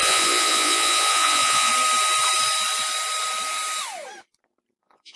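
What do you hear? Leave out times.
Small electric air pump for inflatables switched on.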